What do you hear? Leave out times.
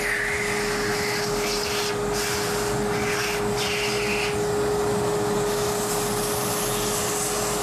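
Vacuum cleaner running at a steady pitch, its nozzle sucking coffee grounds out of an espresso grinder's burr chamber.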